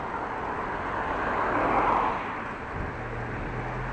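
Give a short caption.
Motor vehicles passing a moving bicycle over steady wind and road rush on the action-camera microphone.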